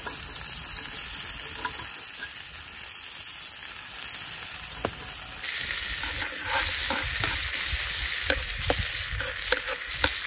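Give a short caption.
Lamb chops and chopped vegetables sizzling in a frying pan over a rocket stove.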